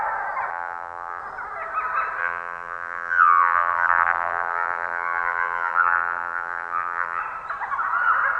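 A pack of wolves howling in chorus: many overlapping long, wavering howls mixed with higher yips. The chorus swells with a falling howl about three seconds in.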